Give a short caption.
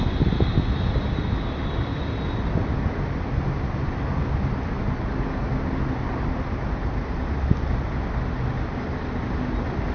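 Steady city road traffic noise.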